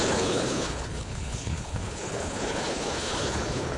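Small waves breaking and washing up a beach, with wind buffeting the microphone in a steady low rumble.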